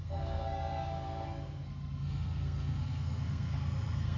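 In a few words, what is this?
train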